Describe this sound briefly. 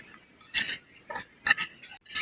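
Short-handled hoe scraping and digging through dry earth and ash to uncover buried eggs.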